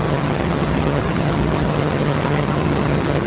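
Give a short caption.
A river rushing.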